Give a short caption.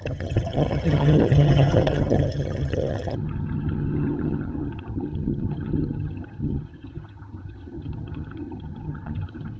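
Underwater noise picked up by a submerged action camera: a muffled, low wash of moving water with irregular thumps and gurgles against the housing.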